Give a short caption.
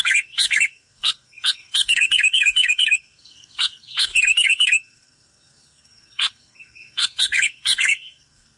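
Sooty-headed bulbuls calling agitatedly in a rival-challenging chatter used as a lure call.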